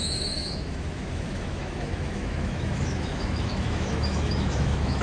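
Outdoor street ambience: a steady low rumble of traffic and passers-by. A high whistle-like tone cuts off just under half a second in, and faint short high chirps come in the second half.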